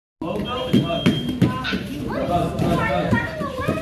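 Children's voices chattering and calling out in a gym, with two sharp knocks about a second in.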